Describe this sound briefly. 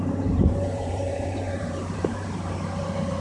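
Komatsu PC200-8MO hydraulic excavator's diesel engine running steadily.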